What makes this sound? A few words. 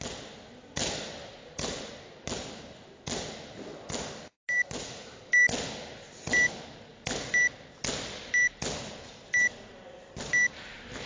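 timer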